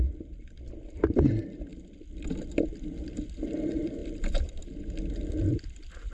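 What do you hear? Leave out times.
Underwater sound picked up by a camera held below the surface: a steady, muffled rumble of water moving against the housing, with many sharp clicks and knocks as the gear is handled.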